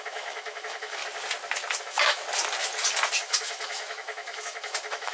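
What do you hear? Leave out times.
Wort running from a clear plastic hose into a stainless steel pot: a faint, irregular spattering and trickling.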